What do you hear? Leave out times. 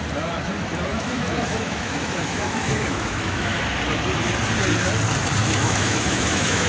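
Steady hiss of heavy wet snow falling on a wet street, growing gradually louder, with faint voices in the background.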